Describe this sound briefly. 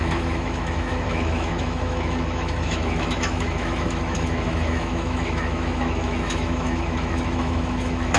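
Engines of a wheeled belt-conveyor sand loader and a backhoe loader running steadily while sand is loaded, with a few short sharp clicks over the drone.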